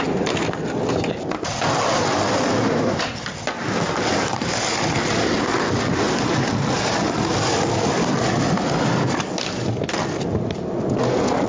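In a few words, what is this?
skateboard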